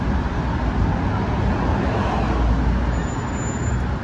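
Steady low rumbling background noise with no distinct events. A short thin high tone sounds a little over two and a half seconds in.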